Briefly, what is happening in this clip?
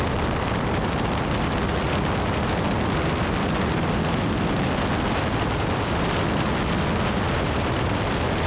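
Piper Pawnee tow plane's piston engine and propeller running steadily in flight, with the rush of wind over the airframe.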